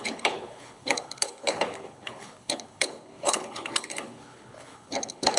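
Metal wrenches clicking and clinking against a brass steam valve nut in short bursts of sharp knocks, as the nut is tightened down to crush a new gasket flat.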